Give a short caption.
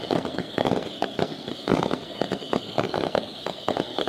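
Aerial fireworks display: a dense, continuous barrage of bangs that starts abruptly, with many overlapping short whistles falling in pitch throughout.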